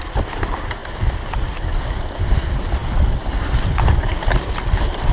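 Wind buffeting the camera microphone and mountain bike tyres rumbling over a gravel forest track, growing louder as the bike picks up speed, with scattered sharp clicks and rattles from the bike.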